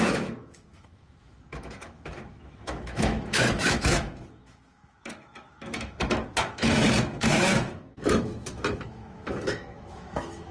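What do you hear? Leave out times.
Cordless drill/driver running in short bursts, driving screws into a dryer's sheet-metal rear panel, with quiet pauses between screws.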